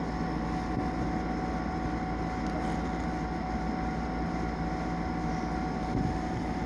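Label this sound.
machine hum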